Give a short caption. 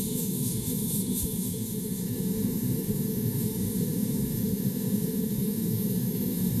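Gravity-feed airbrush spraying paint and clear coat onto plastic model parts: a hiss that grows stronger and weaker as the trigger is worked, over a steady low hum.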